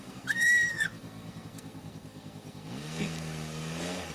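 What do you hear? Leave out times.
Small 49cc engine of a children's ATV running as it crosses grass.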